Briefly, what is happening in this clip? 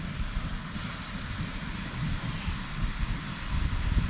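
Wind rumbling on the microphone over the steady hiss of a Jetboil gas stove heating water.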